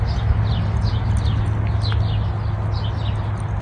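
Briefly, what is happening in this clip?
Gaited horse moving out under saddle on arena sand.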